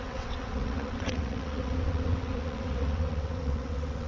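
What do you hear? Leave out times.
A large swarm of honeybees buzzing in a dense, steady hum, with bees flying close past the microphone. The swarm is still airborne, its bees circling a bush while they settle around their queen.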